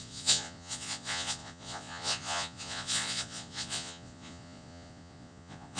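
Foil pouch of a Covid-19 rapid antigen test being torn open and unwrapped by hand: a run of crinkling and clicking for about four and a half seconds, then quieter, with one sharp click near the end.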